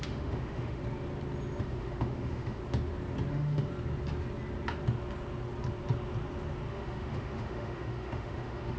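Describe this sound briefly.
Dough and a rolling pin being handled on a plastic cutting board.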